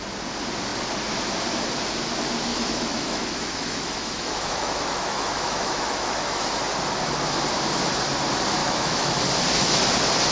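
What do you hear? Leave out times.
WashTec SoftCare 2 Pro gantry car wash in its brush wash: the spinning roof and side brushes scrub the car under water spray, giving a steady rushing, splashing noise.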